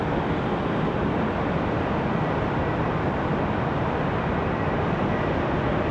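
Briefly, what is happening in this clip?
Jet airliner's engines giving a loud, steady rush of noise.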